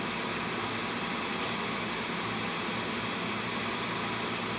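Steady hum and whoosh of a kitchen range hood fan running over the stove, with a faint high whine coming and going in the middle.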